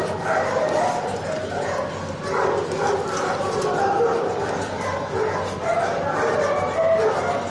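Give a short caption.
Many dogs barking and yipping together in a shelter kennel block, a continuous overlapping din with frequent sharp barks.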